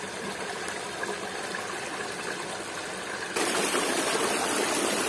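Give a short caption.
Steady rush of running water from a forest stream and waterfall.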